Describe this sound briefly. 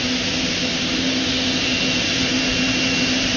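Steady launch-pad ambience: an even hiss that slowly grows louder, with a low steady hum underneath.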